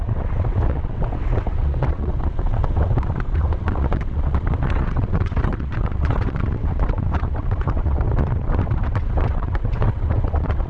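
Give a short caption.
Heavy wind buffeting on the microphone of a Kymco Xciting 250i scooter riding at speed, a steady deep rumble, with the scooter's engine and road noise under it.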